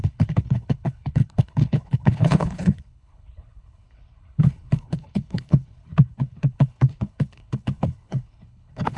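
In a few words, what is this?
quail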